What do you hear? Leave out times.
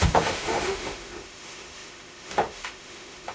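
Hands working a patient's foot and leg during a manual joint manipulation: irregular sharp clicks and rubbing.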